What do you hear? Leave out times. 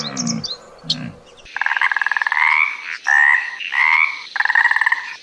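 A low, moaning animal call with bird chirps over it.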